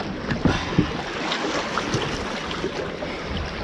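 Water sloshing and splashing against a sea kayak's hull as the paddler gets in from the shore rocks and paddles off, with a couple of knocks about half a second in.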